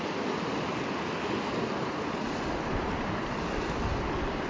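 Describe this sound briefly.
Steady rush of a fast river running over rapids.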